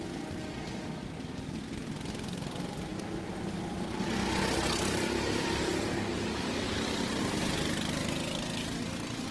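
Go-kart engines running as several karts lap the track, swelling loudest from about four seconds in as karts drive close past, then easing off near the end.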